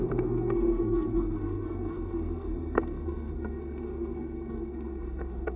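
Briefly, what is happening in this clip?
Road traffic heard from a moving bicycle: car engines running in slow traffic alongside.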